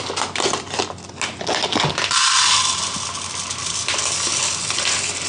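Kitchen handling sounds at a stainless-steel sink: clicks and knocks as a pot is handled, then a plastic bag of rice crinkling and dry rice grains rushing as they are scooped and poured, loudest about two and a half seconds in.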